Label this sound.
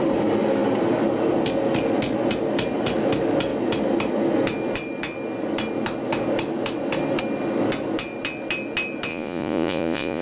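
hammer and anvil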